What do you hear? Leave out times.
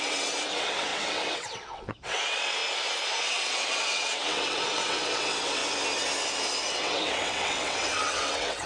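Makita sliding miter saw cutting through wooden boards: its motor and spinning blade make a steady loud whine mixed with rasping cutting noise.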